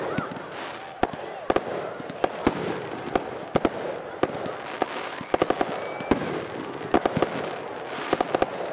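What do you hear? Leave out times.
Aerial fireworks bursting in quick succession.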